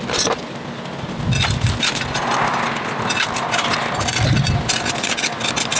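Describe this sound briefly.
Garden planting: soil scraped and crackling as it is worked by hand.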